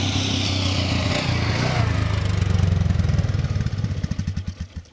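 A small engine running steadily, then shut off about four seconds in, its firing pulses slowing and dying away to a stop.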